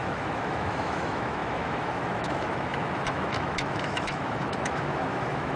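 Scattered light metallic clicks and ticks, starting a little after one and a half seconds in, as a hand tool works the hardware on the steel bracket of a wooden auditorium seat, over a steady background rumble.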